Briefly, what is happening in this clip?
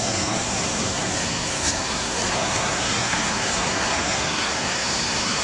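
Steady running noise inside the cabin of a Chevrolet Malibu, an even hum and hiss, with a few light clicks.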